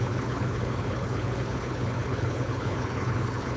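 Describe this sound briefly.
A large bus's diesel engine running steadily with a low, even drone, heard from inside the bus at its open front door.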